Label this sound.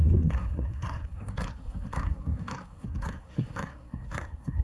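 horse hooves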